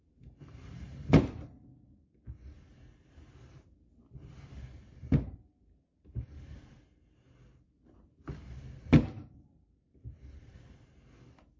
Sound effects > Objects / House appliances
DRWRWood-Samsung Galaxy Smartphone Drawer, Slide Open, Close Nicholas Judy TDC
A wooden drawer sliding open and closed.
open, wooden, Phone-recording, slide, drawer, close